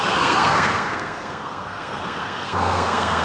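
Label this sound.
car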